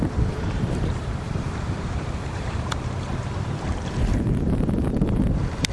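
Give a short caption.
Wind buffeting the microphone: a heavy, gusting low rumble throughout, with a couple of faint high chirps.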